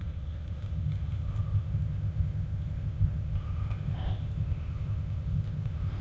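A steady low rumble that grows slightly louder, with a few faint light clicks about halfway through.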